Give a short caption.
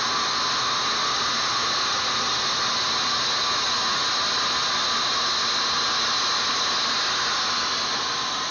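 Large band sawmill blade cutting through a teak log: a loud, steady whine with a rasping hiss.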